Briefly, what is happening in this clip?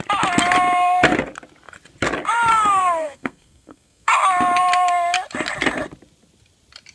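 Plastic surprise eggs and small plastic toys being handled and snapped open: many sharp plastic clicks and knocks. Between them come four short high, voice-like pitched sounds, one of them sliding down in pitch.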